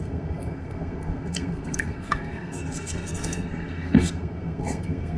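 Light handling noises at a workbench: small clicks and scrapes, with one sharper click about three and a half seconds in, over a low steady hum.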